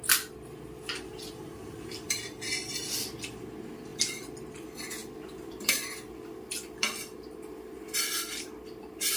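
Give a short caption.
Steel spoon clinking and scraping irregularly against a stainless-steel plate of rice and curry, mixed with wet chewing sounds. A steady low hum runs underneath.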